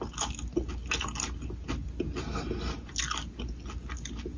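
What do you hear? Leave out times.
A person chewing nachos with tortilla chips: irregular crunches as the chips are bitten and chewed.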